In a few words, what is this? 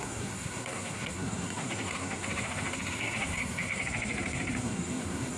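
animal call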